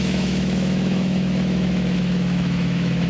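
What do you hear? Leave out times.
Douglas Super DC-3's engines and propellers running steadily at high power.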